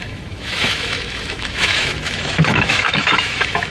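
Plastic bag rustling, then a clatter of dishes and broken glass knocking together as they are rummaged through in a plastic tote, with a quick run of sharp clinks a little past halfway.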